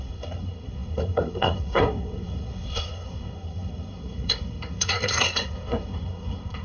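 Metal parts clinking and knocking as a new wheel hub bearing assembly is fitted into the steering knuckle and its bolts are started by hand. A few sharp clinks come about a second in and a cluster of them around six seconds.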